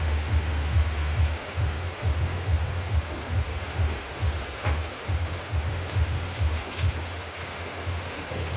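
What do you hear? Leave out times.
Steady rain falling on garden plants and wet concrete, with a few louder drips and a low rumble underneath that comes and goes.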